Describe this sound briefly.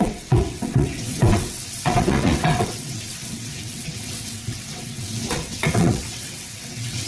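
Kitchen tap running into a stainless steel sink during washing-up.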